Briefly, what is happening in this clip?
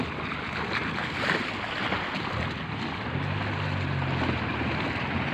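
Fast-flowing floodwater rushing, with wind buffeting the microphone.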